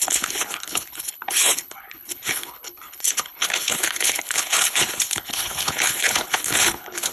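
Paper gift bag and plastic product packaging rustling and crinkling as they are handled and unpacked, in irregular bursts that grow busier about halfway through.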